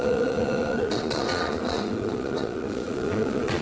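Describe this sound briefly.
Steady roar of a commercial wok burner and range-hood extractor while a chef stir-fries, with a steel ladle clanking against the wok a few times.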